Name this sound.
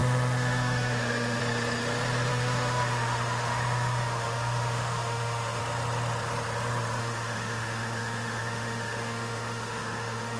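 car engine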